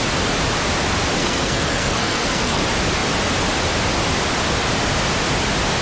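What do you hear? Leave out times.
Steady hiss of FM-demodulated receiver noise from an RTL-SDR tuned to 435.7 MHz with the squelch open. It is even throughout, with no satellite data burst breaking through.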